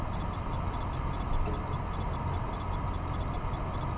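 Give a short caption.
Steady hiss and low hum from a trail camera's microphone.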